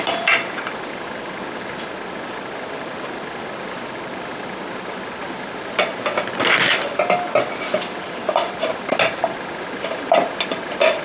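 Stainless-steel pots and a small metal bowl clinking and knocking together on a table as a pot is lifted and tipped over the bowl. There are a few light knocks at the start, then a quiet stretch, then a louder clank and scattered metallic clinks in the second half.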